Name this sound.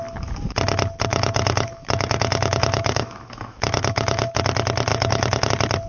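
paintball gun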